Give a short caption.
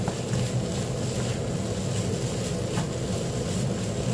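A spatula stirring and turning egg fried rice in a wok off the heat, with a few light clicks of the spatula against the pan, over a steady background hiss.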